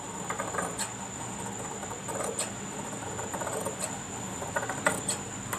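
Large tailor's scissors cutting through cloth: scratchy snipping and cloth rustling, with a few sharper snips near the end.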